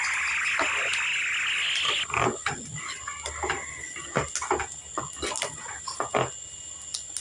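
A plastic spoon scraping and knocking against a pot as thick flour-and-coconut-milk batter is stirred while it cooks and thickens, in irregular clicks and scrapes. The first two seconds are a steady hiss that cuts off.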